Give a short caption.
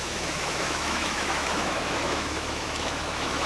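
Water rushing and splashing along the hull of a small tugboat under way, in slow swells, over the steady low hum of its engine.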